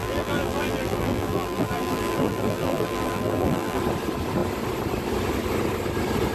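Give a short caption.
Wake boat underway: its engine running steadily under the constant rush and wash of the churning wake behind the stern.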